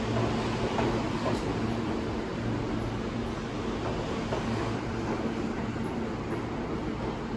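R160 subway train running through the station, a steady rumble of wheels on rail with a low hum underneath and a few faint clicks.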